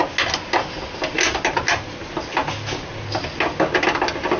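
Light, irregular metallic clicks and taps as a steel bonnet-strut bracket is held against the underside of a car bonnet and its first bolt is started by hand.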